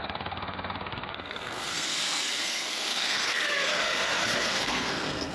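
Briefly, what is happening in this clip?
Hammer drill with a 10 mm masonry bit drilling into brickwork, the motor and hammer action running continuously.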